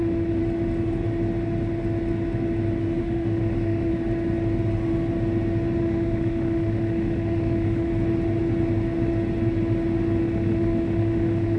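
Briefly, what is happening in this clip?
Steady running noise inside a crop sprayer's cab as it drives across a field: low engine drone with a steady hum held at one pitch, unchanging throughout.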